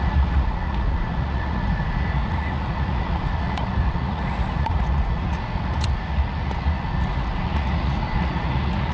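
Airbus A319-131's twin jet engines running at low power as the airliner rolls along the runway after landing: a steady high whine over a dense low rumble.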